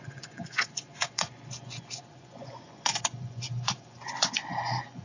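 Small scissors snipping through layered cardstock, trimming the edges of a label: a series of short, sharp snips, a few about a second in and more from about three seconds in.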